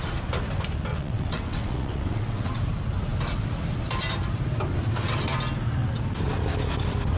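Street-food stall ambience: a steady low rumble with scattered clinks and taps of metal pots, ladles and trays. A louder low hum comes in right at the end.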